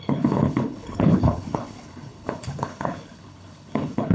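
Distant aerial fireworks bursting: an irregular run of sharp bangs and pops, each with a short echo. The loudest come about a second in and again near the end.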